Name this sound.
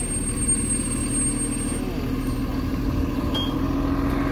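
bus engine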